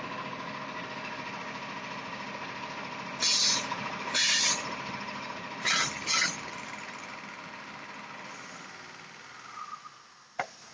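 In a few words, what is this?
packing machine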